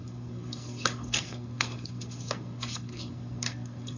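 A deck of tarot cards handled and drawn from, giving about six faint, short flicks and snaps as cards are slid off the deck, spread between about a second in and the end.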